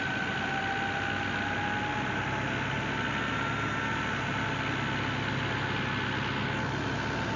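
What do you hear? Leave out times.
Wheat thresher running steadily while being fed sheaves, driven by a New Holland Dabung 85 diesel tractor: a constant machine hum with a high whine that wavers slightly in pitch.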